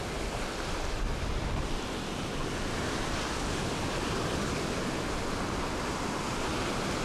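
Ocean surf washing in over the sand in the shallows: a steady rush of breaking waves and foam.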